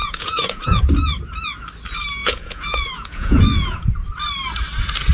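Seabirds calling in a rapid series of short, rising-and-falling cries, several a second, over a low rumble, with a few sharp clicks.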